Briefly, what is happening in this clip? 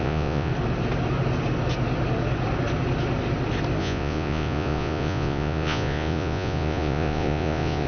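ZCU-20 diesel-electric locomotive's engine idling with a steady low rumble, heard close up at the coupler end, with a few brief clicks over it.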